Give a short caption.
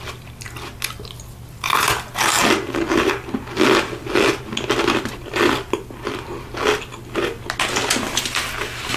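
A person biting into and chewing crunchy food close to the microphone.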